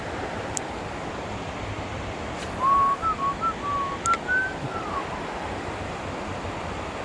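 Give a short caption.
Steady rushing of river water.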